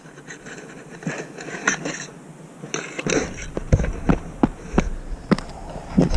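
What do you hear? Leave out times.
Scattered scrapes and knocks of a person moving about in snow after a fall from an electric mountainboard.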